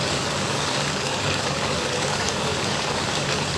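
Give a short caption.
Fish-and-vegetable tagine simmering in its pan, a steady sizzle and bubbling of the sauce.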